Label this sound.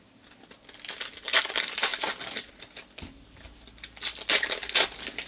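card pack wrapper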